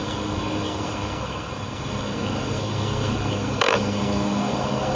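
A radio-controlled bait boat running across the lake, its motors a faint steady hum, with faint bird chirps. A single short sharp noise a little under four seconds in is the loudest sound.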